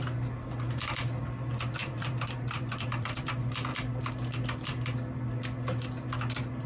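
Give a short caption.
onn gaming mechanical keyboard's key switches clacking in quick, uneven runs of keystrokes under gaming play, close to the microphone.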